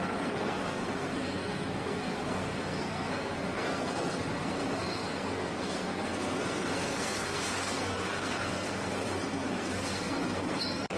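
Heavy Hitachi Zaxis 490 excavator working at concrete demolition: a steady, loud din of engine and scraping, with a few knocks and faint short high metallic squeals.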